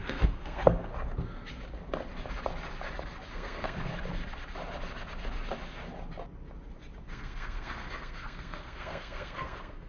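Cardboard being folded and handled, with a few light knocks, then a Magic Eraser melamine foam sponge scrubbed back and forth over a cardboard and paper box. The scrubbing makes a steady rubbing noise, pauses briefly midway and stops shortly before the end.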